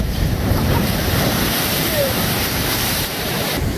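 Ocean surf breaking and washing over rocks as a steady loud rush, with wind buffeting the microphone.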